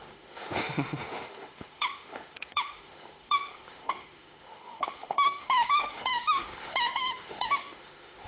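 Squeaker in a plush toy monkey squeaking again and again as a borzoi bites and chews it: many short high squeaks from about one and a half seconds in to about seven and a half seconds in, with rustling and mouthing sounds around them.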